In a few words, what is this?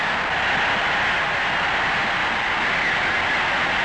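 crowd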